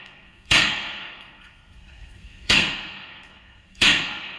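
Pistol shots fired on an indoor range, three of them spaced one to two seconds apart, each followed by a long echo off the concrete-block walls. The echo of a shot fired just before is still fading at the start.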